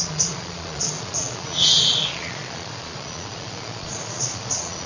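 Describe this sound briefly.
Insects chirping outdoors in short, high-pitched bursts.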